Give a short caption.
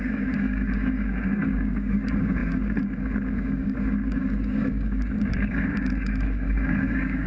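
Honda S2000's 2.4-litre 16-valve four-cylinder engine running hard under load, heard from inside the stripped race car's cabin. The revs stay fairly steady, with small wavers in pitch later on.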